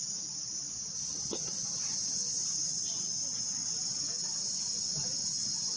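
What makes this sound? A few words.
insects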